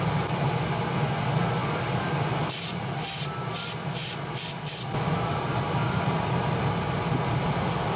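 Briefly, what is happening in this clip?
Steady loud rush with a low hum from airbrush spraying equipment.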